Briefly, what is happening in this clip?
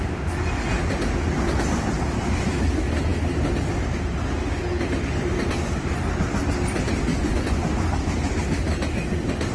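Freight train of autorack cars rolling past close by: wheels rumbling on the rails, with a steady mid-pitched tone and a few clacks.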